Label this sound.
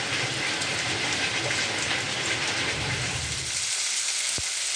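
frying food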